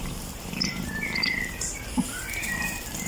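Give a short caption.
A mother cat purring faintly while nursing her newborn kitten, a low pulsing purr that swells and fades.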